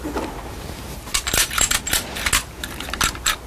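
Pistols being cleared by hand: a quick run of about a dozen sharp metallic clicks and clacks of slides being pulled back and locked open and magazines being handled, starting about a second in.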